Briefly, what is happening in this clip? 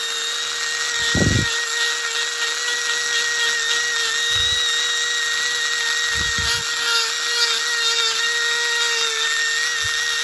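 Handheld rotary tool fitted with a carbide burr, running with a steady high whine as it grinds into pine wood.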